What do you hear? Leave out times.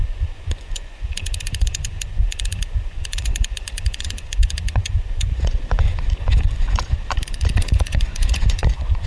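Fly reel's click-pawl ratchet chattering in short runs of rapid clicks as line is wound in, with scattered single sharp clicks and a low rumble on the microphone.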